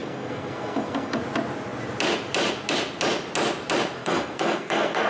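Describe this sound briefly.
Hammer driving small nails into a laminated particleboard shelf top.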